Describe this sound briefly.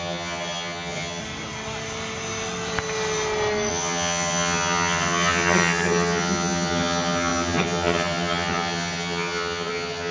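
Engines and propellers of radio-controlled aerobatic model airplanes in flight, a steady drone whose pitch slowly rises and falls with the throttle.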